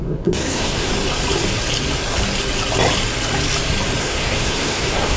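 Cold tap water pouring onto drained spaghetti in a colander, rinsing it. The steady splashing rush comes on suddenly a little under half a second in.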